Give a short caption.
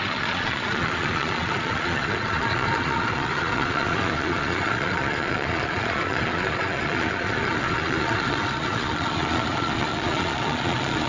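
A PTO-driven wheat thresher running at working speed while threshing, powered through its shaft by a 1978 Fiat 480 diesel tractor. It makes a loud, steady mechanical noise with a faint steady whine, and the tractor engine pulses low under load beneath it.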